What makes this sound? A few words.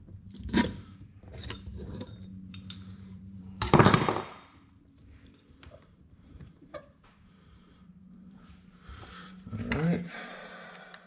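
impact driver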